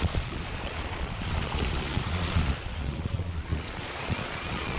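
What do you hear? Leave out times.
Wind blowing over the microphone in gusts, with small river waves lapping and breaking along the shore.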